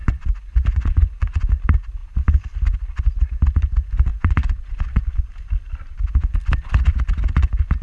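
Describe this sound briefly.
Mountain bike riding fast down a rocky gravel trail: the tyres crunch over stones and the bike clatters and rattles in many sharp clicks, over a steady low rumble of wind on the handlebar-mounted camera's microphone.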